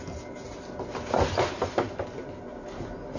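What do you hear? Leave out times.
Cardboard toy box being opened and a plastic display base slid out of it: irregular scraping, rustling and clicking of cardboard and hard plastic.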